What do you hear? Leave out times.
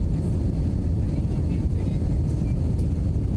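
Steady low rumble inside the passenger cabin of an Airbus A320 in climb: the engines and the airflow over the fuselage, even in level, with a few faint ticks above it.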